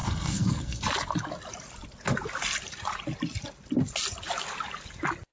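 Oars rowing a small boat, with water splashing and trickling off the blades. A few sharp knocks come through, the loudest about three and a half seconds in.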